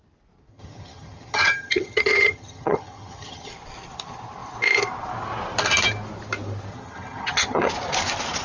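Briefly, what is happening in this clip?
Kitchen prep handling sounds: a series of sharp clinks and knocks.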